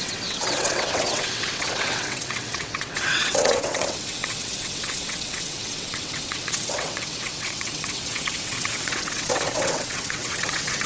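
Lawn sprinkler water spraying and falling like rain: a steady hiss thick with fine pattering droplets. A fuller swell comes about every three seconds.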